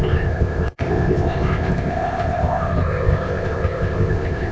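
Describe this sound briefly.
Coach bus cabin while driving on a highway.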